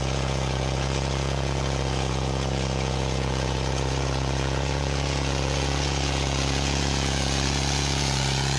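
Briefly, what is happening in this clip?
Farmtrac 6055 tractor's diesel engine running loud and steady at constant revs while hauling an implement through sand.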